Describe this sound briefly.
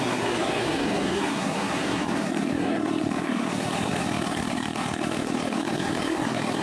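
Suzuki KingQuad 750 ATV's single-cylinder engine running hard under load as it pulls a weight sled, a steady loud drone.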